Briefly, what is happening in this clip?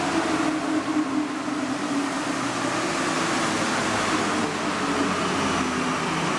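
Alstom NS-16 metro train pulling into an underground station, its motor whine falling steadily in pitch as it slows. Near the stop come steady high-pitched squeals.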